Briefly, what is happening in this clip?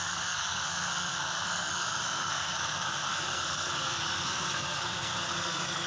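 Crawler bulldozer's diesel engine running steadily while it pushes earth.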